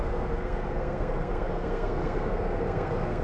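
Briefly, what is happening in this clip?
Tokyu Den-en-toshi Line commuter train running, heard from inside the front car.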